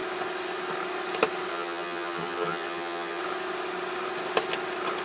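A few small sharp clicks and taps from a screwdriver and a circuit board being handled during reassembly. The loudest comes about a second in and two more close together near the end, over a steady faint hum.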